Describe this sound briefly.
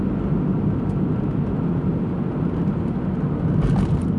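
Car engine and tyre noise heard from inside the cabin while driving at a steady pace, a constant low rumble with a handful of brief clicks or knocks now and then.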